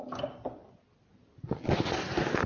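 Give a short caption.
Handling noise from a phone held in the hand.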